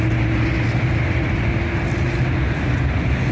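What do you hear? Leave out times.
Steady low outdoor rumble with a droning hum underneath.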